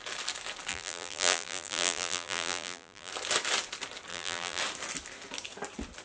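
Clear plastic packaging bag crinkling steadily as it is handled and opened to pull out a pair of underwear, with a brief lull about three seconds in.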